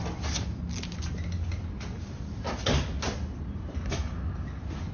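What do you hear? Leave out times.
Handling knocks in a workshop.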